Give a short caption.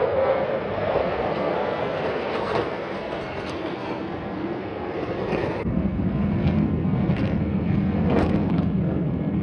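Formation of fighter jets passing overhead: loud, continuous jet-engine noise.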